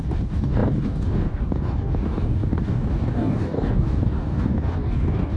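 Heavy wind buffeting the microphone of a camera worn by a rider on a galloping horse, a steady low rumble driven by the horse's speed.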